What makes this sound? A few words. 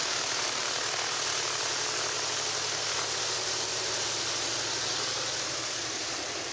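aircraft engine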